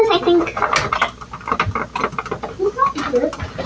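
A brief voice sound at the start, then faint irregular ticking and scratching of marker pens on shrink-plastic sheets being drawn on.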